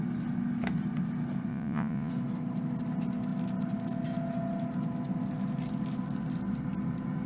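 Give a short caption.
Bamboo skewers of raw beef liver being handled in a bowl: scattered clicks and small wet, scratchy handling sounds.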